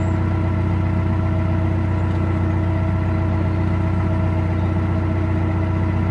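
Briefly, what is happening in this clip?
Narrowboat's inboard diesel engine running steadily at cruising speed, a constant low drone.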